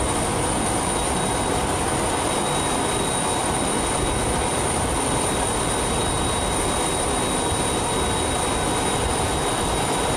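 Jet aircraft running on the ramp: a loud, even roar with a thin, steady high-pitched whine on top.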